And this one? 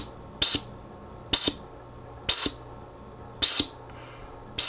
Sound effects > Human sounds and actions
AIRHiss-Blue Snowball Microphone, CU Short, Imitation, Comical Nicholas Judy TDC
Air - short hisses, Human imitation. Comical.
short, imitation